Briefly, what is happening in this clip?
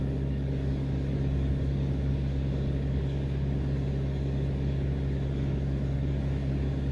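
Refrigerated tractor-trailer's engine idling, a steady low hum that does not change.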